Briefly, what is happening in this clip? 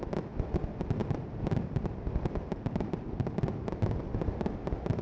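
Aerial fireworks display.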